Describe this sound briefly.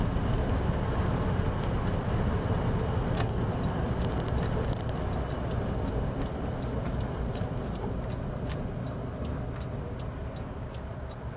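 Inside the cabin of a 1987 Toyota FJ60 Land Cruiser under way: its 4.0-litre inline-six engine runs with a tractor-like sound over road noise.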